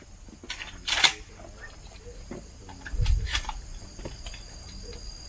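A few sharp clicks and knocks, the loudest a bit over a second in, then a short dull thump with more clicks around three seconds in, over a faint steady high insect drone.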